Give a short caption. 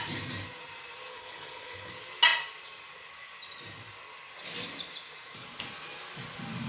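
Metal fork mashing ripe bananas in a ceramic bowl: soft squelching with four sharp clinks of the fork against the bowl. Faint bird chirps now and then.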